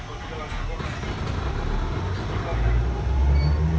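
Nose-suspended (tsurikake) traction motors of a Chikuho Electric Railway 3000-series car growling as it accelerates, the low tone rising in pitch and growing louder over the few seconds.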